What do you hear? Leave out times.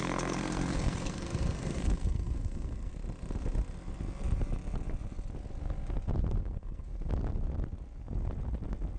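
Several motor scooter engines running in a slow-moving convoy, their pitch rising and falling with the throttle.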